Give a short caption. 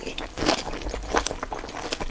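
Close-miked biting and chewing of a crusty stuffed flatbread: a steady run of crackly crunches.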